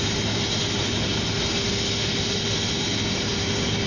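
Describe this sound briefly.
Steady jet airliner engine noise on an airport apron: an even rushing whine with a low hum underneath, unchanging throughout.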